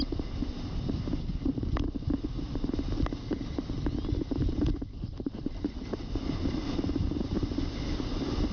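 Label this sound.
luge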